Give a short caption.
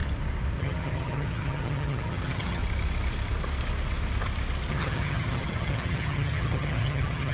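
1961 Massey Ferguson 65's 3.3-litre four-cylinder diesel engine running steadily, with a deep, even drone.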